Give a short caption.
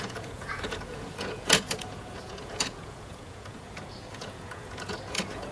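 Metal door locks and bolts clicking and rattling as a cockatoo works them with its beak: a string of sharp metallic clicks and knocks.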